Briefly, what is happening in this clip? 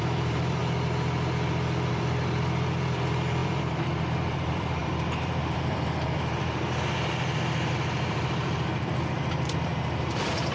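Semi-truck's diesel engine running steadily under way, heard from inside the cab, a strong low drone with road noise.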